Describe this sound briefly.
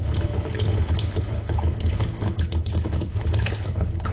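Engine oil pouring in a steady stream from the open drain hole of a Chevrolet Silverado's oil pan, splashing as it falls into the catch funnel.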